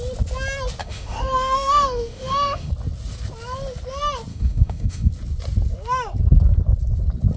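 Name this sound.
child voice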